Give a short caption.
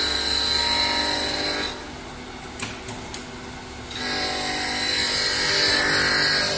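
Automatic planer knife grinder's motor-driven cup grinding wheel grinding along a steel planer knife, a loud steady high-pitched grinding whine.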